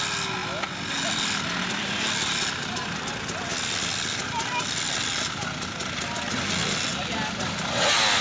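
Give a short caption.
Dirt bike engines revving up and down again and again as riders work their bikes over a tyre obstacle, with spectators' voices mixed in.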